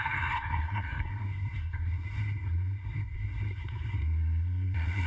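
SEAT Leon Supercopa race car's turbocharged four-cylinder engine heard from inside the cabin, a steady low drone under load on track.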